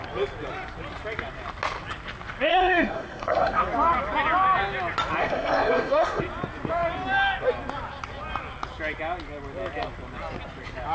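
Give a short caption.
Distant voices of softball players chattering across the field.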